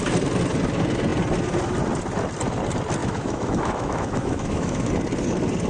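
Dnepr motorcycle's boxer-twin engine running under way over rough grassy ground, with wind noise on the microphone and scattered knocks from the bumps.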